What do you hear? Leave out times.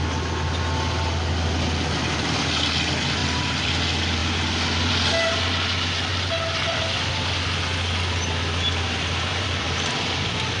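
Two diesel locomotives, Alstom Class M9 870 leading Class M5b 768, passing close by under power: a loud, steady engine drone.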